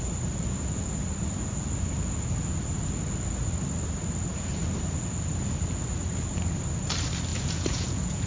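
Steady high-pitched drone of insects calling. From about six and a half seconds in, a scatter of faint clicks and rustles joins it.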